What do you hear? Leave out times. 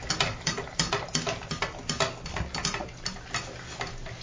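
Bernese mountain dog eating sloppily from a stainless steel bowl on a raised stand: rapid, irregular clicks and clinks of kibble and tongue against the metal.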